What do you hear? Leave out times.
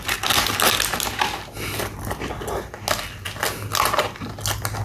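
A plastic cracker sleeve crinkling and a cardboard snack box being handled, its flaps folded, in a run of rustles and small clicks.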